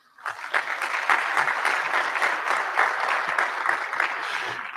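Audience applauding. It starts about half a second in, holds steady and dies away near the end.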